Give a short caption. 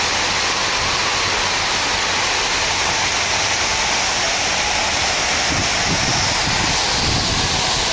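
Steady rush of water raining down inside a natural-draught cooling tower into its basin, like a waterfall.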